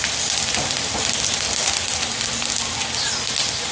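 Split dried fish (daing) frying in hot oil in a wok: a steady sizzle with scattered sharp pops and crackles.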